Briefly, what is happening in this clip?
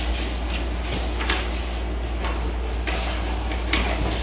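Light scrapes and taps of a wand toy on a wooden plank as a kitten bats at it, a few separate clicks over a steady low hum.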